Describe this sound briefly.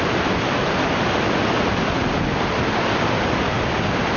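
Rushing whitewater of the Merced River at Happy Isles, a loud, steady roar of rapids and cascades.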